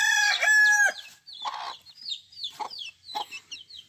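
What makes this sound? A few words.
chicken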